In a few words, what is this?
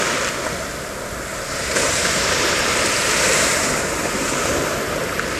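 ocean waves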